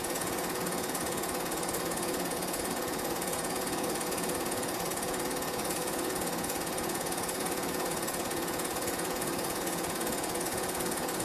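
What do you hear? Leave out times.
Film projector running: a steady mechanical whir and clatter from its film-advance mechanism, heard throughout the transfer of the old silent game film.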